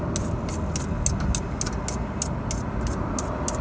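Disposable wooden chopsticks rubbed against each other, a quick run of short scraping ticks at about four to five strokes a second, over a low rumble of passing traffic.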